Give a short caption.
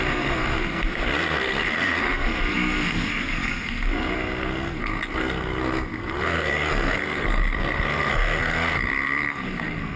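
A 250-class motocross bike's engine, heard from on the bike, revving hard and falling back over and over as the rider throttles and shifts around the track.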